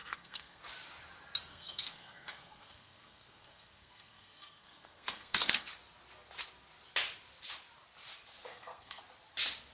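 Used engine oil dripping from a motorcycle crankcase drain hole into a metal paint tin, giving irregular light plinks and clinks, with one louder splash a little before five and a half seconds in.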